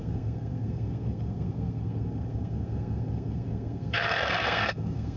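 Steady low rumble of a vehicle idling, with two short bursts of hiss: one that cuts off just after the start and one lasting under a second about four seconds in.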